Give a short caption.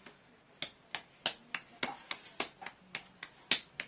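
A ball of dough slapped and patted between floured palms to flatten it into a round.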